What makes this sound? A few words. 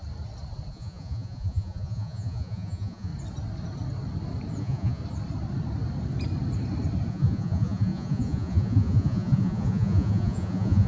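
vehicle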